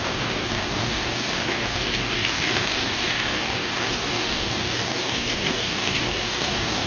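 Water gushing steadily out of a hole in an above-ground pool and splashing across the ground.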